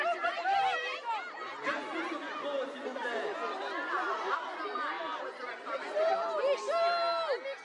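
Crowd chatter: many voices talking and calling out over one another, with louder, drawn-out high-pitched calls near the end.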